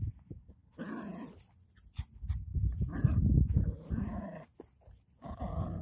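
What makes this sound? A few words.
dog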